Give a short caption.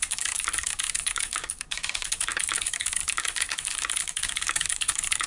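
Typing on a Helix Labs Aaru mechanical keyboard fitted with clicky Skylar switches and a brass plate.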